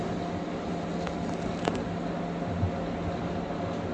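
Steady low electrical hum and hiss of room tone, with a couple of faint clicks about one and a half seconds in and just before the two-second mark.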